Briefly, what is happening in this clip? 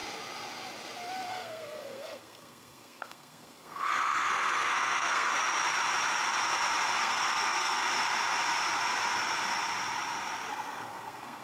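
A man's deep breath.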